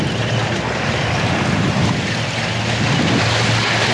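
Wind buffeting the microphone and water washing against a harbour seawall, over a steady low drone that grows a little louder about three seconds in. A single sharp click comes near the end.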